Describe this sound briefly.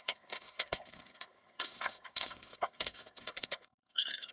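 Metal spoon stirring thick coconut-paste curry in a stainless steel kadai: faint, irregular clinks and scrapes of metal on metal, with a few longer scrapes along the pan.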